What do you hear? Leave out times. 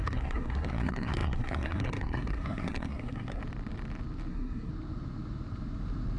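Eurofox microlight's engine and rushing airflow heard from inside the open-sided cockpit during a steep spin-test descent, loud and steady.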